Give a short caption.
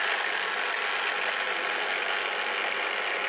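Steady whirring machine noise.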